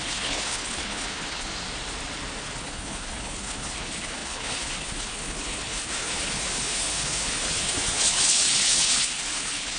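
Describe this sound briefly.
Steady rain on a wet city street, with the hiss of tyres on wet pavement over a low traffic rumble.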